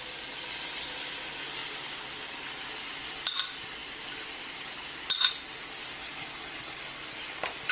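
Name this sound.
cooking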